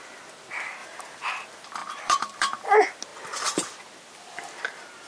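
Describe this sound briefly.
A metal ladle clinking and scraping against an aluminium bowl and a steel plate as cooked rice is served out, in a string of sharp clinks.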